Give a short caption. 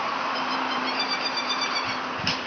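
Australian magpie calling.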